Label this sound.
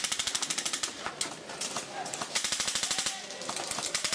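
airsoft gun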